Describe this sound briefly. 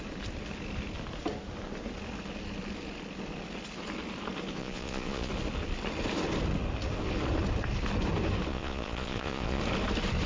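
Mountain bike riding down a dirt singletrack: tyres rolling over the ground with frequent clicks and rattles from the bike, under wind rumble on the microphone.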